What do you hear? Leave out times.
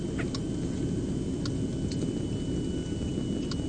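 Steady low rumble of a patrol car idling at the roadside, with a faint steady high whine and scattered faint ticks.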